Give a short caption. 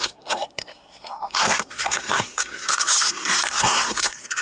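A Dalmatian chewing on the video camera right at its microphone: irregular crunching, scraping and clicking of teeth on the camera body.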